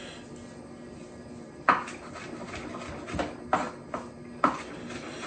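Kitchen knife chopping fresh cilantro on a cutting board: about five sharp, irregularly spaced knocks starting about one and a half seconds in, over a faint steady hum.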